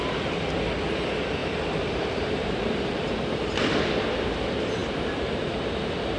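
Steady running noise of RC model construction machines working a dirt course, with a single sharp knock about three and a half seconds in.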